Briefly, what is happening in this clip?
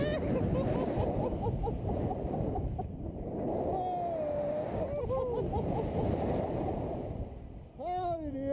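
Heavy wind rushing and buffeting over the camera microphone as a tandem paraglider swings through steep banked turns, with a few drawn-out vocal whoops from the riders.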